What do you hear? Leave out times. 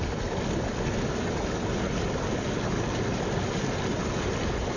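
Steady rush of water from a waterfall and a small cascade, with no voices.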